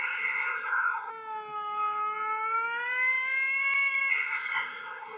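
A grey Scottish Fold cat giving one long, unbroken meow whose pitch slowly rises and falls, fading toward the end.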